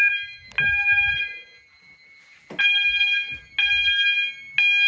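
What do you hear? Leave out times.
System Sensor MASS fire alarm sounder giving an 800 Hz tone in temporal code-3.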